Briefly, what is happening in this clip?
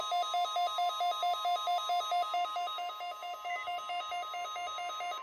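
NOAA weather radio receiver sounding an alert for a Required Weekly Test: a steady, loud alert tone through the radio's speaker.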